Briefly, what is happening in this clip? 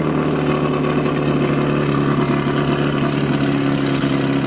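Portable fire pump's engine running steadily under load as it pumps water into the hose lines.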